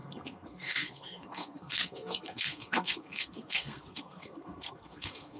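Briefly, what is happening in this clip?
Play dough being squeezed and kneaded between the fingers.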